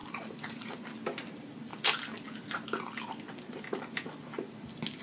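Eating fried chicken wings: chewing with soft wet mouth clicks, and one sharper click about one and a half seconds in.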